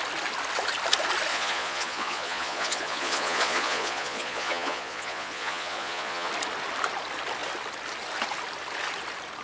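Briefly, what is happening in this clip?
Small sea waves lapping and splashing against shore rocks, a steady wash that swells and eases, with small splashes and clicks of water in among it.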